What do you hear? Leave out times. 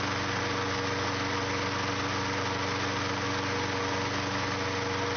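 Briggs & Stratton 6.75 hp single-cylinder engine on a Craftsman push mower running steadily at one constant speed, with no rise or fall in pitch.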